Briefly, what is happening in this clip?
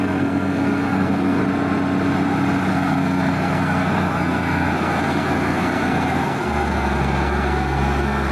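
White 6195 Workhorse tractor's diesel engine running steadily as the tractor drives and turns.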